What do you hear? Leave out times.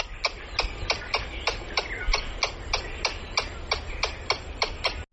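A run of different animal calls, one after another.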